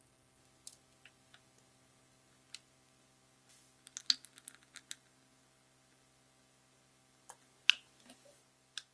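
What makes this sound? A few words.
cling film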